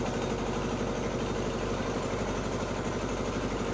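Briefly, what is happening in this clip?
An engine running steadily at idle, with a fast, even throb.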